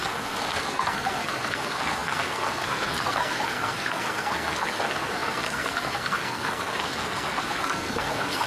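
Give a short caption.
Steady outdoor background hiss with birds chirping now and then, including a couple of quick chirping trills.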